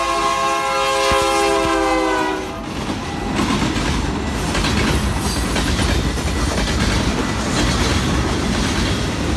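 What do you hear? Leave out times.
Canadian Pacific diesel freight train.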